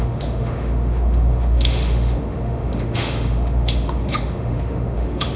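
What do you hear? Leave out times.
A person chewing a small piece of raw garlic, with scattered wet mouth clicks and smacks over a steady low hum.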